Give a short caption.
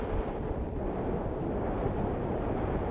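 Steady, loud wind noise rushing over the microphone.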